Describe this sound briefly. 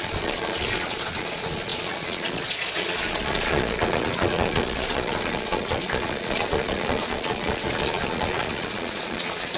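Kitchen tap running steadily into a stainless-steel sink, with a few short clatters of things being handled in the sink.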